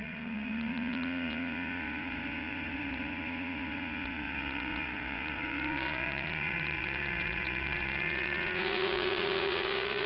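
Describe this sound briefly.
Suzuki GSX-R750 inline-four engine accelerating hard on a race track, its pitch rising steadily as it pulls through one gear.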